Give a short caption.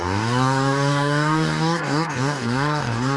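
Two-stroke Husqvarna 365 chainsaw running, its engine speed rising and falling in repeated surges, with stretches of steadier, lower running between.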